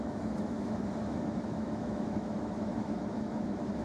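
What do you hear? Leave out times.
Class 37 diesel locomotives with English Electric V12 engines running loudly as they pass close by, with wheels clicking over the rail joints.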